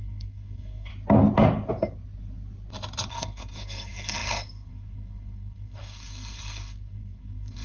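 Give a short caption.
Metal spoon mixing batter in a bowl.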